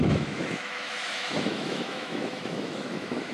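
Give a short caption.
John Deere R4045 self-propelled sprayer's diesel engine droning steadily as the machine runs across the field at speed.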